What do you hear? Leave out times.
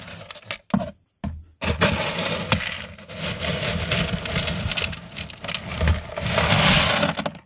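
Whole dried corn kernels scooped out of a plastic cooler with a plastic scoop.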